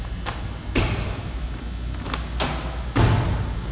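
Soft medicine ball (wall ball) thudding against a cinder-block wall and slapping back into the hands on the catch, over two reps. The loudest thuds come about a second in and again just after three seconds, with lighter knocks between them.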